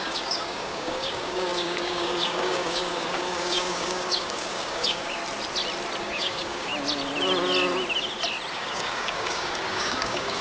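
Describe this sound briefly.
Bumblebees and honeybees buzzing as they fly among flowers, the hum swelling and fading as each one passes close.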